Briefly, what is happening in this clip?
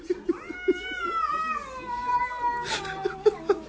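A cat making two long, drawn-out wavering cries.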